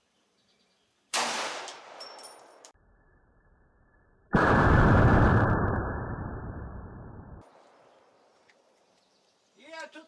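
A single .50 AE Desert Eagle pistol shot about a second in, a sharp crack that rings off over a second or so. A few seconds later a louder, deeper and drawn-out boom follows, dying away over about three seconds: the same shot played back slowed down.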